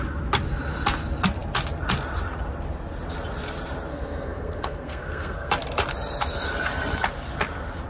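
Chicken pecking grain off a plastic tub lid: irregular sharp taps of the beak on the plastic, quick at first, then sparser.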